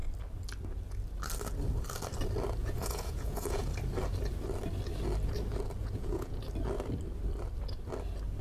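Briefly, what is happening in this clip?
Close-miked chewing of a mouthful of beef rendang and rice, with many short smacking clicks of the mouth.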